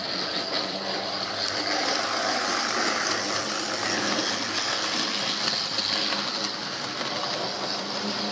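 Steady mechanical running noise of a train, swelling for a few seconds partway through and easing again near the end.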